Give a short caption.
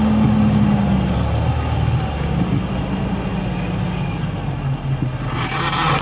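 Fendt 930 Vario tractor's six-cylinder diesel engine running steadily under load while pulling a four-furrow reversible plough.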